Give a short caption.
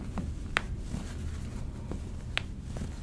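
A few sharp, isolated clicks over light handling rustle.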